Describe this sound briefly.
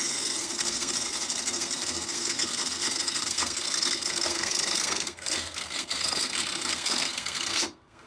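Bowl gouge cutting into a spinning locust blank on a wood lathe: a steady, rough hissing scrape as shavings come off, broken by a few short breaks where the cut stops.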